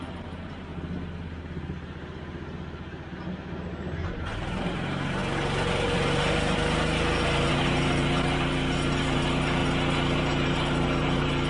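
Cycle kart's small engine running, then throttled up about four and a half seconds in and held at a steady higher speed, turning the newly installed driveshaft as it is tested for vibration.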